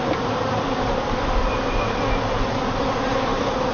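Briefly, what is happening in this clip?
Honeybees buzzing steadily around an opened hive.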